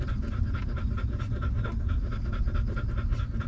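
Adult dog panting quickly and steadily.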